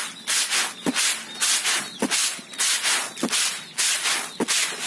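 Grain, wheat by the narration, being winnowed in a woven bamboo winnowing basket: a rushing hiss each time the grain is tossed up and falls back, about one and a half times a second. Four sharp knocks about a second apart run through it.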